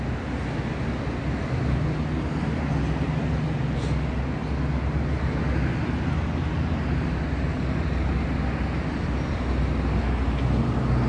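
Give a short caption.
Street traffic.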